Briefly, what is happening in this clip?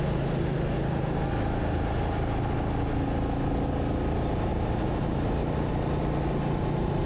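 Royal Enfield Meteor 350's single-cylinder engine and exhaust running steadily at cruising speed, the pitch drifting a little up and down with small throttle changes. A steady rush of wind and road noise runs under it.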